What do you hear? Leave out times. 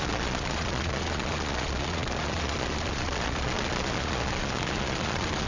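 Legal Eagle ultralight's engine running steadily with its propeller turning, picked up very loud from a camera mounted just beneath the engine.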